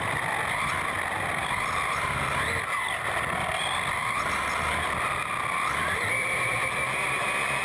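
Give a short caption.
On-board sound of an electric RC car at speed on asphalt: the brushless motor and drivetrain whine, rising and falling in pitch as the throttle is worked, over a steady rush of tyre noise.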